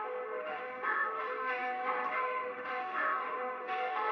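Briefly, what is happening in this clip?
Church bells of Högsäter Church ringing steadily, their strikes overlapping in an irregular pattern while each tone hangs on between strikes.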